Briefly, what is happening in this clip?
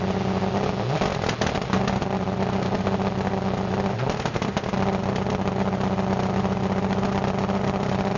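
Turbocharged flat-four engine of an N12 Subaru Impreza rally car running hard at steady high revs on a rolling-road dyno.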